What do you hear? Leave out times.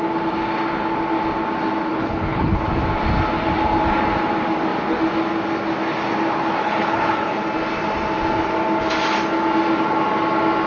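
Boeing 777-200ER jet engines at taxi power.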